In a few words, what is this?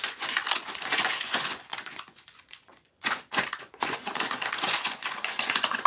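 plastic bag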